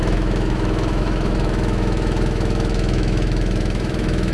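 A small wooden river boat's engine running steadily under way, with a fast, even pulse at a constant level.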